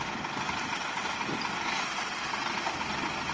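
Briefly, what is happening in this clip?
Heavy diesel earthmoving machinery running steadily, with a few short sharp bursts of noise.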